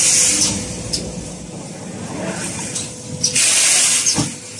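3D fence mesh production line running, with bursts of compressed-air hiss, a loud one at the start and another from about three and a half seconds in, over a rough steady machine noise. A couple of short knocks near the end.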